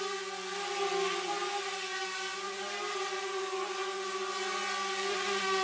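A motor running with a steady droning hum, growing a little louder toward the end.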